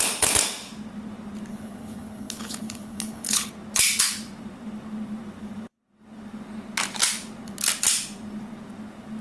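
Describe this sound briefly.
Gas blowback Tokyo Marui Hi-Capa airsoft pistol firing in strings of sharp shots, each a crack with the slide cycling.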